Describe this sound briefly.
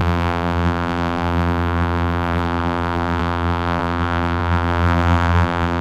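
Steady distant vehicle rumble in open air.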